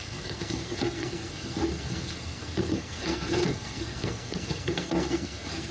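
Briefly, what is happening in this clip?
Cardboard product box being handled and opened by hand: scattered scrapes, rubs and taps of the cardboard, with one sharp knock.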